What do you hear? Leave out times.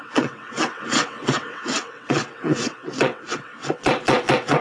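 Chef's knife dicing an onion on a plastic cutting board.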